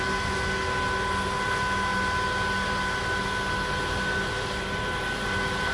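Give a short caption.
A long-reach demolition excavator running steadily, its engine and hydraulics giving a constant hum with a high whine.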